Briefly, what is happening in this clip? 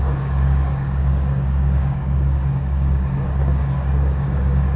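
A cruise boat's engine running with a steady low hum, over an even hiss of water rushing past the hull.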